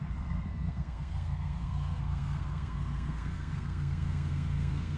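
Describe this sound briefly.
Ventrac compact tractor's engine running steadily under load while its Tough Cut brush mower cuts overgrown grass.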